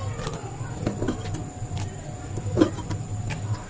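A steel ladle lightly tapping and clinking as thick kheer is ladled from an aluminium pressure cooker into a glass bowl: a handful of faint taps, the clearest a little before three seconds in, over a low steady hum.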